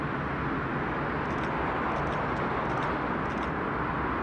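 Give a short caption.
Boeing 787-9's twin turbofan engines at taxi thrust, a steady whooshing hum that swells slightly as the airliner rolls past.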